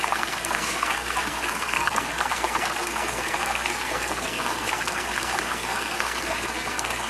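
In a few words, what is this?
sluice water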